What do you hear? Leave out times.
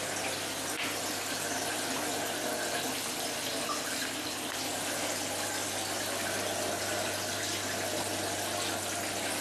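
Water steadily running and splashing down from an aquarium overflow into plastic-tub sump chambers.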